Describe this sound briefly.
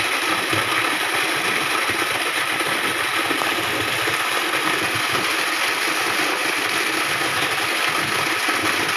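A water pump's motor running steadily, with no change in pace.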